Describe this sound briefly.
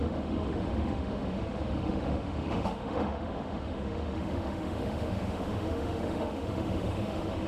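Diesel engine of a Siemens ER20 'Hercules' (ÖBB class 2016) diesel-electric locomotive running steadily, heard together with the wheel and rail noise of the moving train and a few sharp clicks.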